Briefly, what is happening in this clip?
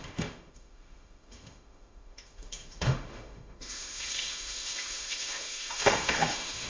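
Kitchen faucet running on and off into a stainless steel sink while dishes are washed. About ten sharp knocks and clatters of a jar and a bowl against the sink are scattered through the running water.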